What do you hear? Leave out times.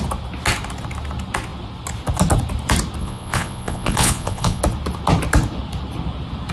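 Typing on a computer keyboard: faint, irregular keystroke clicks in short runs separated by brief pauses.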